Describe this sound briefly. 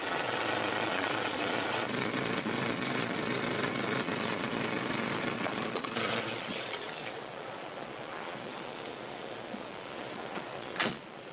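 Volvo 240-series saloon's engine running steadily as the car pulls up and sits.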